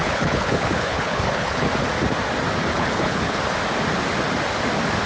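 Heavy water pouring down a stepped stone dam spillway and churning in the pool below: a steady, even rush.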